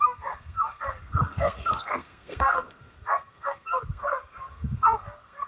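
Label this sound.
dog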